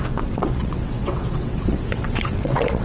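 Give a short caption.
Close-miked biting and chewing of gummy jelly candy: a scatter of short, irregular mouth sounds.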